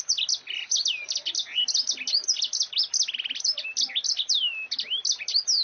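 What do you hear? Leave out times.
Sanger (grey singing finch) singing long, fast rolling phrases of high, tightly packed chirps, with short pauses between the phrases.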